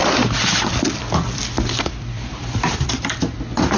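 A shrink-wrapped vinyl LP box set being handled: the plastic wrap crinkles, with scattered sharp clicks and knocks as the box is moved.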